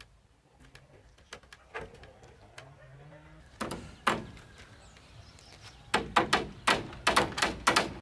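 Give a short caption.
Claw hammers nailing wooden roof battens onto rafters. A few scattered knocks come first.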